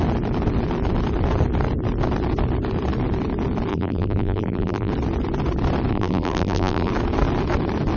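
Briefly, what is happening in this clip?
Steady wind buffeting on the microphone of a motorcycle riding along at road speed, with its engine running underneath.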